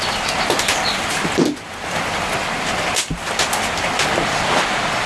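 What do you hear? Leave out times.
Small knife peeling raw potatoes by hand: a handful of short, sharp clicks and snicks as the blade cuts through the peel, over a steady hiss.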